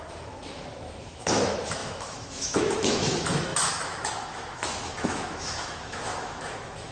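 Table tennis rally: the ball clicks off the bats and the table in quick succession for about four seconds, with louder noisy bursts among the hits. The hits echo in a large hall.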